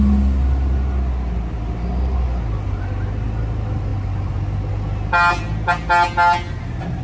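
Heavy diesel truck engines droning low and steady, with a vehicle horn giving a quick run of short toots a little past halfway.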